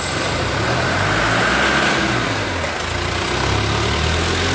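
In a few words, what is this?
forklift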